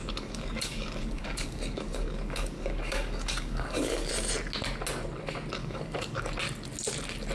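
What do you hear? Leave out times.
Close-miked eating: a person biting and chewing food, with irregular sharp crunches and wet mouth clicks.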